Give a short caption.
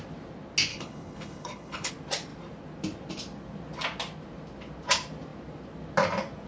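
Irregular sharp clicks and clacks of a YC Onion Nut Q1 quick-release camera mount and plates being worked as a camera and tripod head are detached and handled, with a few louder knocks as pieces are set down on a tile floor.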